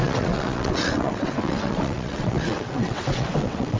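Wind blowing across the microphone, an uneven low rushing noise that rises and falls in gusts.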